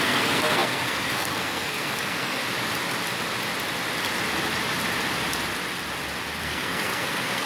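Steady heavy rain falling on a wet paved street: a dense, even hiss of drops with scattered little ticks of individual drops.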